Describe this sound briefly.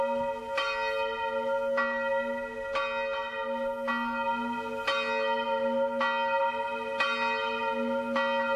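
Swinging church bells, a ring of five tuned to a diatonic scale on E-flat, pealing together.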